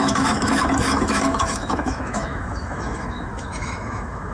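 Hard plastic and metal clicks and rubbing from the open streetlight housing being handled, loudest at the start and dying away after about two seconds.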